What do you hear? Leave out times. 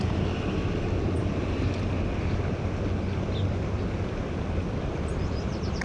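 Small creek running steadily over riffles, an even rush of water.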